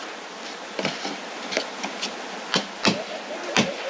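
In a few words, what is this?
bamboo stake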